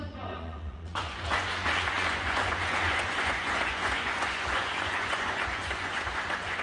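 Audience clapping, starting suddenly about a second in and dying away near the end.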